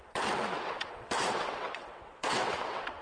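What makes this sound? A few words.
gunshot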